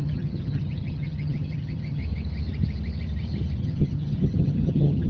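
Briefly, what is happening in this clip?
Small birds chirping in quick, repeated calls over the steady low rumble of the tug boat's engine.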